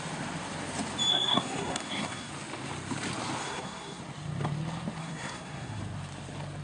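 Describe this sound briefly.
Opel Frontera SUV's engine working as it crawls in four-wheel drive down a rutted, muddy dirt track, growing louder as it approaches and passes.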